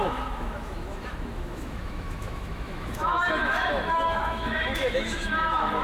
konversationen wartender taxifahrer an kölns touristenmeile dom - zufalls aufnahmen an wechselnden tagen
soundmap nrw: social ambiences/ listen to the people - in & outdoor nearfield recordings